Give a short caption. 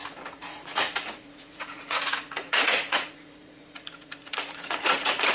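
Plastic and metal parts of an HP M601 laser printer being handled: irregular clicks, knocks and rattles as rollers are fitted.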